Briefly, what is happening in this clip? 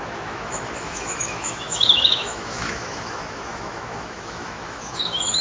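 Small woodland birds chirping and calling in short, high notes scattered throughout, over a steady faint hiss.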